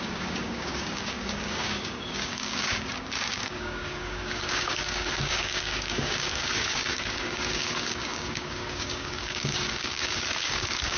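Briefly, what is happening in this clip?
Plastic bag and bubble-wrap packaging crinkling and rustling in the hands as a parcel is unwrapped.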